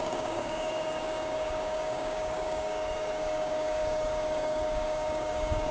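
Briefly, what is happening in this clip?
Electric hand mixer running steadily, its motor giving a constant whine as the beaters whip cream.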